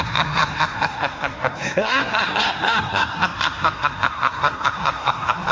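A person laughing in a long run of quick, even pulses, about five a second, with a brief break about one and a half seconds in.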